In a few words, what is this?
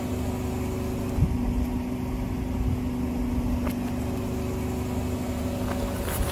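car engine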